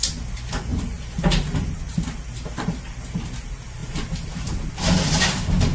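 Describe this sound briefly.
Lid of a glass reptile terrarium being handled and slid: scattered knocks and clicks.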